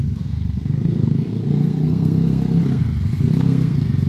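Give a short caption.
Honda CBR125R's single-cylinder four-stroke engine running at low speed, its pitch rising and falling with the throttle as the bike is ridden around.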